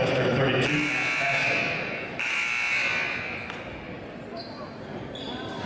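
Gymnasium scoreboard horn sounding twice, the first blast about half a second in and the second, slightly longer, a moment later, over a crowd cheering a made point and talking in the large hall.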